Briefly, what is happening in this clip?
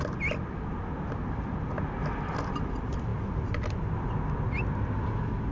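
Steady low rumble of road traffic, with scattered light clicks and taps.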